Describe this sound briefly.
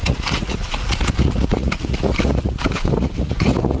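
Dog sled moving over packed snow behind a trotting team of sled dogs: a fast, continuous clattering and scraping from the sled and the dogs' footfalls over a steady low rumble.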